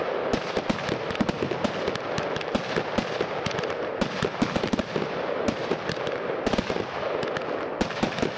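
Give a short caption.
Weco Power Tec PRO 300.1 compound fireworks cake firing without a break.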